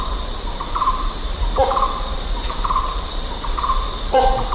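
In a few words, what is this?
hornbill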